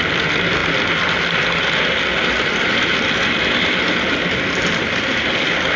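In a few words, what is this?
model train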